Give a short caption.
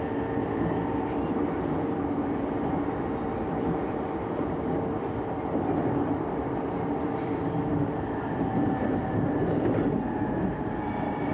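Running sound inside a JR East E233-2000 series electric train motor car at speed: rumble of the wheels on the rail with the steady whine of the traction motors and inverter.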